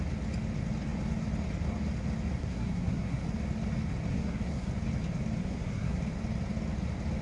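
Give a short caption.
Vehicle engine idling: a steady low rumble that does not change.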